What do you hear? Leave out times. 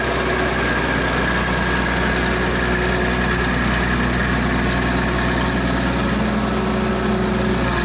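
Diesel engine of a 1974 Poclain SC 150 tracked hydraulic excavator running steadily while the upper body swings round.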